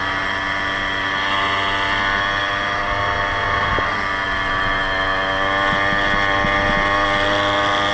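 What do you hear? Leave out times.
Small 52cc big-bore two-stroke scooter engine under way.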